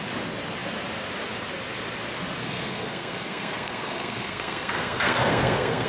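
Steady hiss of an indoor pool hall's background noise, even and unbroken. About five seconds in, a louder rush of noise lasts about a second, and a sudden loud sound starts just before the end.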